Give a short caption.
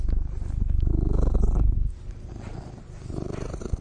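A domestic cat purring.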